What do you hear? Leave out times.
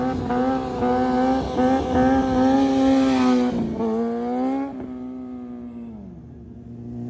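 Motorcycle engine running at high, steady revs.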